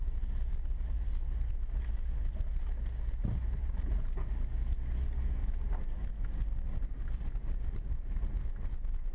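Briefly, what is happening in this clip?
Engine and road noise heard inside a vehicle's cab on a rough dirt road: a steady low rumble with scattered small knocks and rattles from the bumps.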